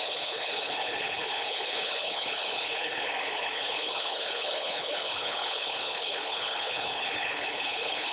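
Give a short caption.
CNC router spindle running steadily with a small end mill routing shapes out of a plywood sheet: a steady high whine over the grinding of the bit through the wood.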